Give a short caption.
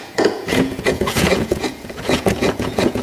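Hand screwdriver turning out the screws that hold a ceiling fan's mounting bracket.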